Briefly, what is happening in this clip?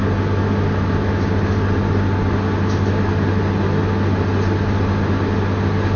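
A steady low mechanical hum from a running motor or appliance, even in level throughout, with a few faint, brief ticks on top.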